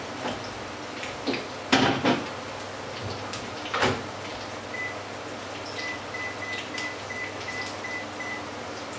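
Fritters sizzling in a frying pan. A few sharp knocks and clatters come in the first half, and a run of short, evenly spaced high beeps follows from about four and a half to eight and a half seconds in.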